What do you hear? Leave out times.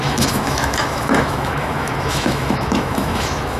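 3D-printed plastic headset-press handle parts clicking and knocking as a threaded end knob is twisted into the handle body.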